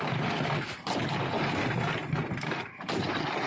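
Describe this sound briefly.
Ice being broken up and stirred by hand in a plastic fish box of water, making repeated irregular cracking and clattering knocks over a steady rush of sloshing water.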